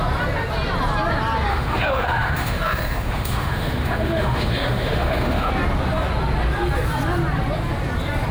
民享街, Banqiao Dist., New Taipei City - Traditional market
Traditional market, vendors peddling, traffic sound